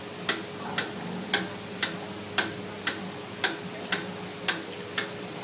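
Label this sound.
cuckoo clock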